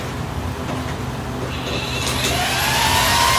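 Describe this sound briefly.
A homemade adjustable power supply for a car battery switching on as its clamps touch the battery.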